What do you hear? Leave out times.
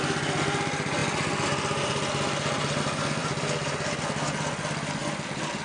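Go-kart's small petrol engine running steadily as the kart drives along.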